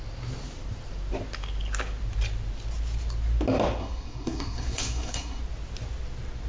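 A few light clicks and knocks of a brush and small paint pots being handled, the loudest about three and a half seconds in, over a low steady hum.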